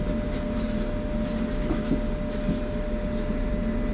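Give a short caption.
Tram interior noise.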